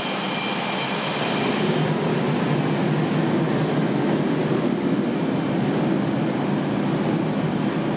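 Steady running noise of jet-aircraft machinery: a high whine that stops about one and a half seconds in, then a louder low, even rumble.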